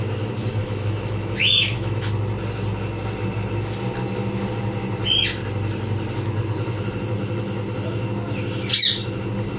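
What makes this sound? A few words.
parakeet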